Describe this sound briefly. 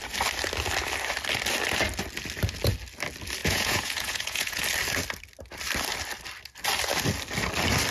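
Crinkling and rustling of a padded bubble mailer as it is cut open with scissors and handled to pull out its contents.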